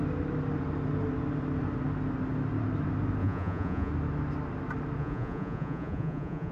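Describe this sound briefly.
MTR M-Train electric multiple unit running, heard from inside the carriage: a steady rumble of wheels on rail with a low hum made of several steady tones and a few faint clicks.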